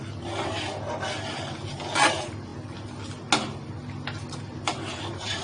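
A steel ladle stirring reducing milk in a steel pan, scraping the cream off the sides back into the milk, with a few sharp clinks of metal on metal over a steady low hum.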